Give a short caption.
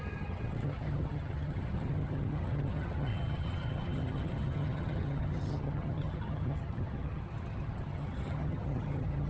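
Outdoor city ambience: a steady low rumble of road traffic, with footsteps on paving and faint voices of passers-by.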